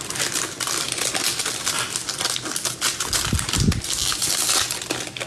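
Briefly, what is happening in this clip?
Foil wrapper of an Upper Deck Stature hockey card pack crinkling and tearing as it is pulled open by hand.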